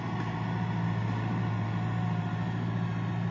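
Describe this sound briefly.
Kubota M6040 tractor's diesel engine running steadily under load while it works the soil.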